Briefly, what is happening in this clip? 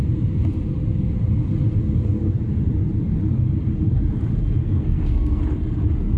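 Airliner cabin noise during landing: a loud, steady low rumble of engines and airflow heard inside the cabin.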